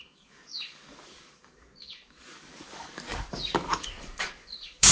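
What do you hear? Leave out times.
Birds chirping faintly.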